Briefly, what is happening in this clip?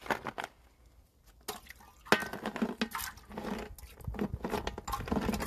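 Dried medicinal roots and thorny twigs rustling and crackling as they are handled on a plastic tray and dropped into a cast-iron cauldron, with light knocks among them.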